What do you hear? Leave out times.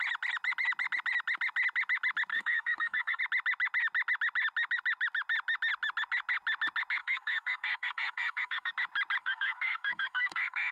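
Predator call playing a rapid, continuous pulsed distress sound to lure a coyote in. It starts suddenly and repeats without a break.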